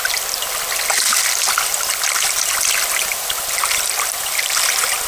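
Water splashing and sloshing at the surface as a hooked fish thrashes close to the bank while it is played towards the net, a run of small crackling splashes starting about a second in.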